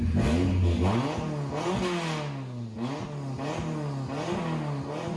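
Race car engine heard from inside its caged cabin, revved up and down again and again, its pitch rising and falling about once a second. It is loud enough to read 103 dB on a watch's noise meter.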